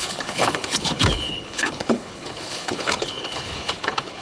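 Handling noise from a fiberglass casement window being lifted out of a framed rough opening: scattered knocks and scuffs, with a dull thump about a second in as the loudest sound.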